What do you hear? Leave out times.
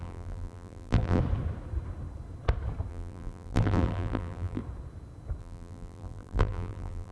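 Aerial firework shells bursting in quick succession.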